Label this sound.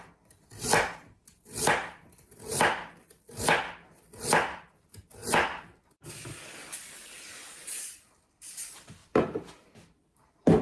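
knife chopping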